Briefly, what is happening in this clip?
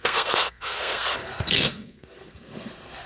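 Handling noises of a small die-cast toy car.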